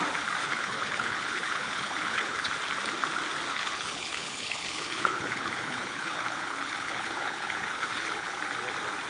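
Steady even background noise with faint scattered ticks, and one sharp click about five seconds in.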